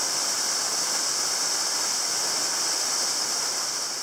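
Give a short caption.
Waterfall: the steady rush of falling water.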